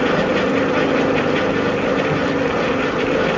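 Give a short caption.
Homebuilt gyroscopic 'anti-gravity' machine running at speed, its weighted arms spinning on a stand: a steady mechanical whir with a fast, even rattle.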